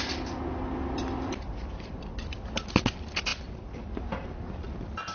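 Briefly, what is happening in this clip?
Arc welder with a steady electrical hum, crackling and sputtering in short bursts each time the electrode strikes an arc on a steel padlock.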